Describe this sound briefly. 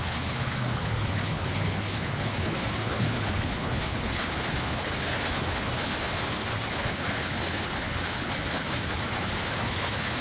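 Steady rain falling.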